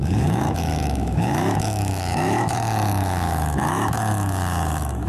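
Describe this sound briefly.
TVR Tasmin 350i's fuel-injected 3.5-litre Rover V8 idling.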